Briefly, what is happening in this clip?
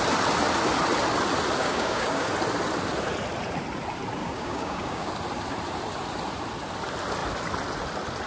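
Steady rush of flowing water from a stream or cascade.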